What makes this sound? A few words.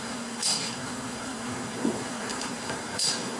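hand tools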